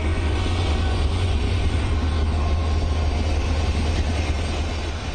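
ALCO diesel locomotive's engine running steadily at close range, a deep low hum with a rough mechanical haze above it. The hum weakens slightly near the end.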